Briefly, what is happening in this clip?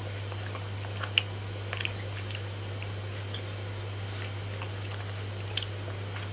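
Close-up eating sounds from a matcha ice cream bar being bitten and sucked: a few short, sharp bite and mouth clicks.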